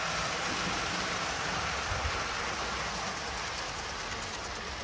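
Steady hiss of a Hornby OO gauge live steam locomotive running past with its coaches, over a low rumble of wheels on the track. The sound eases a little toward the end as the train moves away.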